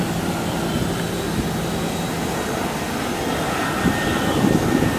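Military helicopter flying past, a steady low engine and rotor drone, turning rougher and louder with a few uneven peaks about four to five seconds in.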